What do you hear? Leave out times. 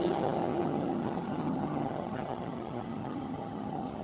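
Electric commuter train running past the platform.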